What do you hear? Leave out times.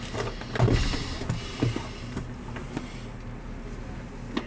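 Shrink-wrapped cardboard hobby boxes pulled from a stack and set down on a table.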